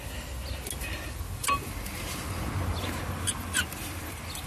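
A few faint, sharp clicks of a screwdriver working a stuck brake pad loose in the caliper, the loudest about one and a half seconds in.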